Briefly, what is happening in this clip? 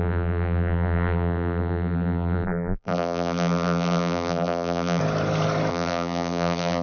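Engine of a small motorised outrigger boat running steadily at cruising speed, a constant droning hum.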